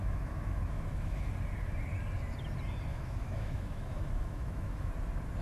berhnard-nocht-str.16
5.30am jetlag, early spring